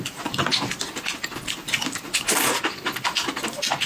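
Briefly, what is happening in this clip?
Close-miked eating sounds: crisp bites and wet chewing of watermelon and enoki mushrooms in red sauce, full of sharp irregular clicks and crackles.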